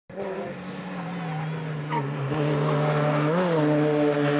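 Small hatchback race car's engine running hard at high, steady revs, growing louder as it comes up the hill, with a brief rise and fall in pitch about three and a half seconds in. It starts abruptly a moment in.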